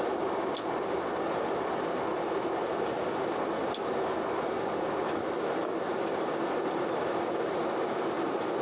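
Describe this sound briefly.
Steady cockpit noise of a Bombardier Dash 8 Q400 in flight on approach: the drone of its Pratt & Whitney PW150A turboprop engines and propellers mixed with rushing air. A few faint clicks sound over it.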